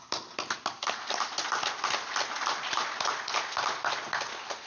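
Applause from a small group: scattered hand claps, several a second, thinning out near the end.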